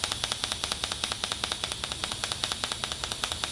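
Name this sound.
TIG welding arc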